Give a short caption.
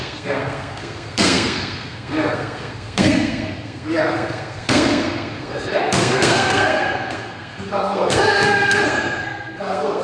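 Punches landing on leather focus mitts.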